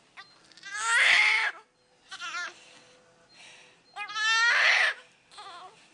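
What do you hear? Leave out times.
Newborn baby crying in a series of short, wavering wails with gaps between them.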